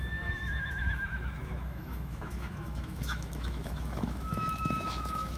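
Barrel racing horse galloping across the dirt arena, hoofbeats thudding. A long high whistle with a wavering end comes at the start, and a shorter steady whistle about four and a half seconds in, over low wind rumble on the microphone.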